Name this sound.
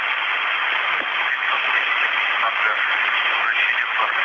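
radio static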